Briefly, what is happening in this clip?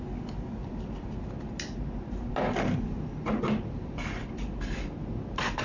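Hands handling a small magnetic phone mount: a scatter of short rubs, scrapes and light clicks.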